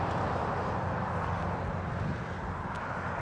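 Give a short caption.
Jet aircraft engine noise overhead: a loud, steady rushing that slowly fades away.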